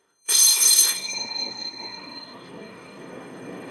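A bell rung once, briefly, about half a second in, then ringing on and slowly fading. It is the theatre bell signalling the start of the play.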